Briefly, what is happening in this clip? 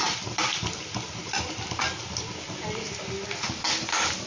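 Whole spices, garlic and dried red chillies frying in oil in a kadai for a tempering: a steady sizzle.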